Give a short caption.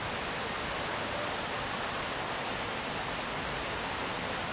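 Steady rush of a river flowing under oak woodland, with a few brief, high-pitched bird chirps over it.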